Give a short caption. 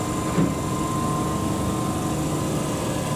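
Keihan electric train pulling away.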